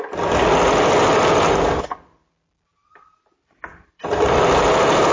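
Sewing machine stitching fabric in two runs of about two seconds each, with a fast, even needle rhythm, starting and stopping; a few small handling clicks fall between the runs.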